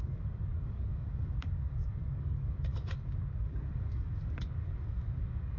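Steady low rumble of wind on the microphone, with a few sharp cracks from a burning eucalyptus-wood fire through the middle.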